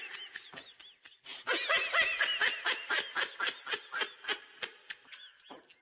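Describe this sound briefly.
A woman laughing in four long bouts of rapid, high-pitched laugh syllables with short pauses between them, acting a mad character.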